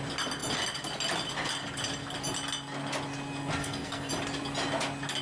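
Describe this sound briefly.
Empty glass wine bottles clinking and knocking against each other and the metal guides of a wine bottling machine, over the machine's steady running hum.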